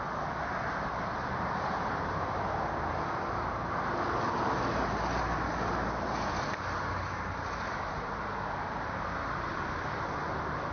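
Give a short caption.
Road traffic passing close by on a multi-lane road, mixed with the low diesel rumble of a coal train's rear distributed-power locomotives.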